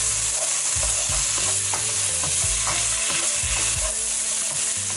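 Chicken, long beans and red chillies sizzling in red curry paste in a nonstick pan, stirred with a wooden spatula: a steady frying hiss with repeated scraping and knocking strokes of the spatula against the pan.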